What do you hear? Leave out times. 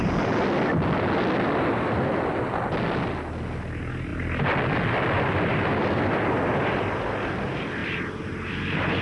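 Steady drone of propeller aircraft engines.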